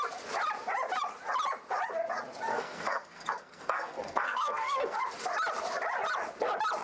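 Two dogs barking at each other through the bars of a steel cage without pause, a dense run of short, high calls. The caged one, a six-month-old pitbull–pointer mix, is highly aggressive.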